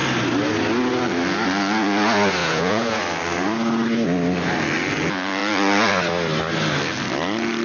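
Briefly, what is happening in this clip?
Several MX2 motocross bikes racing, their engines revving up and down and overlapping at different pitches.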